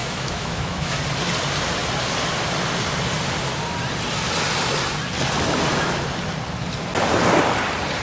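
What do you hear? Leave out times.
Small waves washing onto a sandy beach, with wind rumbling on the microphone.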